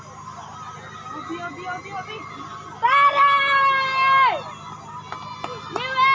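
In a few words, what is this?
crowd cheering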